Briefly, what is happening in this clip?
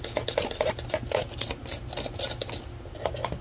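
Sharp tool scraping and tapping inside a used plastic K-cup, knocking the coffee grounds out into a plastic cup.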